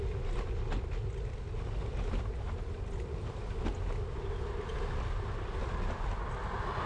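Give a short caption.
Bicycle ride on tarmac heard from a bike-mounted camera: wind buffeting the microphone and road rumble, with a steady hum and scattered knocks from bumps in the road.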